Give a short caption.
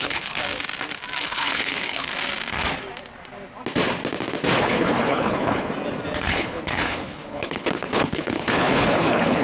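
Fireworks display: aerial shells bursting one after another over dense crackling from the stars.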